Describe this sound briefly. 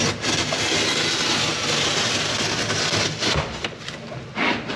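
Fiberglass ductboard being sawn through with a knife, giving noisy scraping cuts in long stretches with short bursts and sharp knocks in between. This is a hole being cut into a ductboard plenum.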